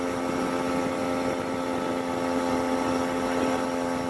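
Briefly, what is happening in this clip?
Yamaha 70 hp outboard motor running slowly.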